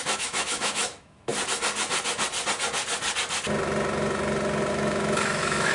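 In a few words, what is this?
sandpaper, scroll saw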